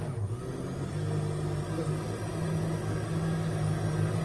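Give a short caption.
Hamilton Beach countertop blender motor running steadily, blending a thick drink in its jar.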